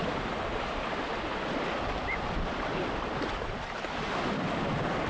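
Sea waves washing onto the shore as a steady rush, with some wind rumbling on the microphone.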